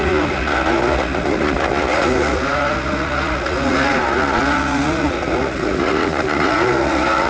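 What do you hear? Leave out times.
Jet ski engine revving up and down again and again as it is ridden through shallow flood water.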